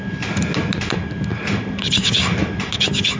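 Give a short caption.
Scratchy rubbing bursts and a few sharp clicks as a hand rubs and wrestles a kitten on a rug.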